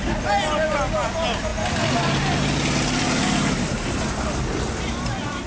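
A car engine running, its note growing louder in the middle and then fading, with voices talking in the background.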